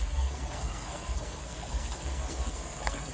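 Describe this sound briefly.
Water rushing steadily along a narrow concrete drainage ditch.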